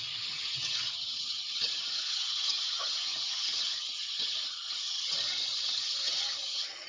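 Chicken pieces and onions sizzling as they are stir-fried in a wok over an open fire, with a metal spatula scraping and knocking against the pan. The sizzle drops away near the end.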